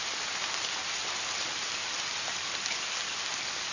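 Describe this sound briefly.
Steady rain falling.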